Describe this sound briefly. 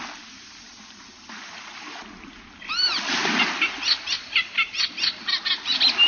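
Waves washing in slow swells.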